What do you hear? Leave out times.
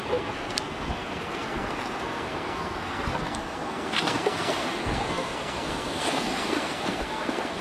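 Shallow seawater sloshing and splashing around a person's legs as they wade through the shallows, with small waves lapping and wind buffeting the microphone.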